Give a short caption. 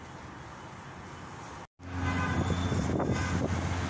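Twin-engine propeller airplane flying low overhead, a steady rumble of engines and propellers.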